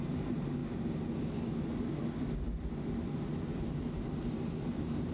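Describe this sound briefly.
Boeing 737-300's CFM56 jet engines running at taxi power, heard inside the passenger cabin as a steady rumble with a low drone.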